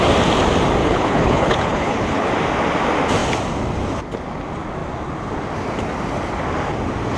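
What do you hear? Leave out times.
Rough ocean surf breaking and washing against the boulders of a rock wall, a loud steady rush, with wind buffeting the microphone. A few faint clicks sit on top of it.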